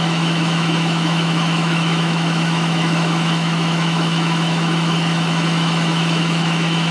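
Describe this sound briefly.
Hot air rework station running steadily: a fan hum with a hiss of blown air, heating a circuit board to melt the solder under a small SMD connector so it can be lifted off.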